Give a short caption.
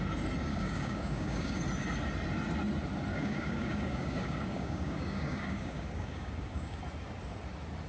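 A historic train, an FS D345 diesel-electric locomotive hauling Corbellini passenger carriages, passing over a level crossing.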